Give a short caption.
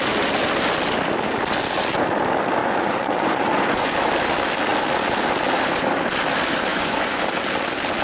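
A long string of Chinese firecrackers going off in a continuous, dense, rapid crackle, with no break.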